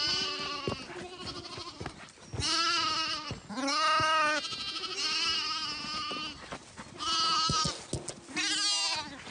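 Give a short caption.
Zwartbles lambs bleating, many wavering calls one after another with short gaps between, as hungry lambs do when expecting their evening feed.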